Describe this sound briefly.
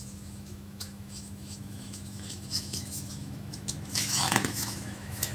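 Pages of a picture book being turned by hand.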